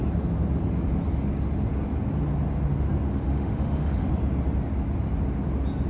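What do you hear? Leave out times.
Steady running noise of a vehicle heard from inside it, with a low hum throughout.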